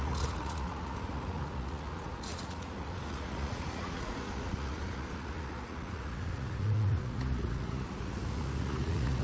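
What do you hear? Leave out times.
City street traffic heard from a moving bicycle: car engines and tyre noise make a steady low rumble.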